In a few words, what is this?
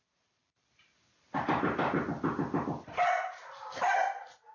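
dog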